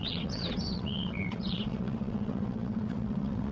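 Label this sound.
bird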